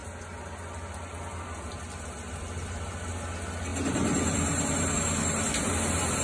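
CNC lathe running, its spindle turning a workpiece with coolant spraying: a steady machine hum that slowly builds and grows clearly louder, with added hiss, about four seconds in. A single sharp click near the end.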